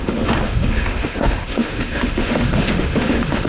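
Titanium mountain bike rolling over rocky, leaf-strewn dirt singletrack: tyre noise over a steady low rumble, with irregular sharp clicks and knocks as the bike rattles over rocks and roots.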